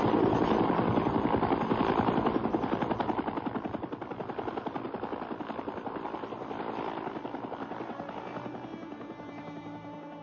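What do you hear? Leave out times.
Helicopter rotor chopping in rapid, steady beats.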